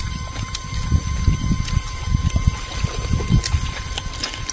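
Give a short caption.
Irregular low rumbling on the microphone, with a few light clicks of metal spoons against pots and plates as people eat.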